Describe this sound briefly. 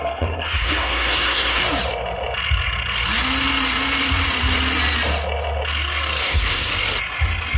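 Electric motors and gearing of a HUINA remote-control toy excavator whirring in short start-stop bursts as the boom, arm and bucket move. Many bursts rise and fall in pitch as a motor speeds up and slows down.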